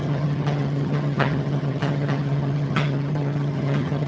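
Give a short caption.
Indesit IDC8T3 condenser tumble dryer running: a steady low hum from the motor and turning drum, with irregular light clicks and knocks from the tumbling load.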